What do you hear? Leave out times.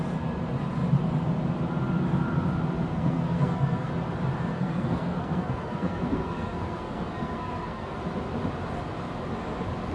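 Tobu 8000 series electric train running, heard from inside its motor car MoHa 8270: a steady hum of the traction motors and wheels on the rails, with several whining tones that shift in pitch and occasional sharp clicks.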